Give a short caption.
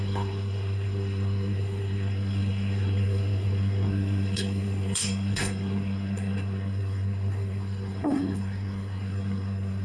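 Sharp metallic clinks of hand tools on a crane's air compressor as it is opened for an oil change: a few light clinks early.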